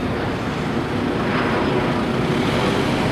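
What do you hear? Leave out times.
Mercedes-Benz Sprinter ambulance driving past.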